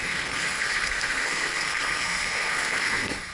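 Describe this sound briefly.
Shallow river running over rocks.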